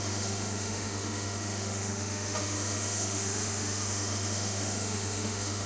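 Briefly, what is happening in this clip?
Hot oil sizzling steadily in a steel frying pan as fried green chillies are lifted out, over a constant low hum.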